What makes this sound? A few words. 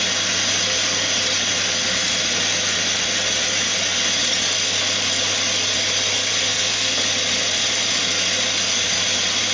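milling machine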